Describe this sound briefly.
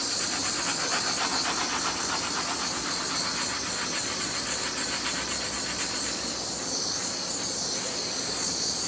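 Handheld gas torch flame hissing steadily as it is passed over wet acrylic pour paint to draw up cells and the gold layer beneath.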